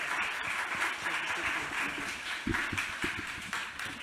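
Audience applauding steadily, with a couple of low thumps a little past halfway through.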